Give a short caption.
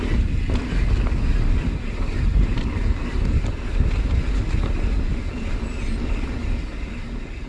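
Mountain bike descending a dirt forest trail.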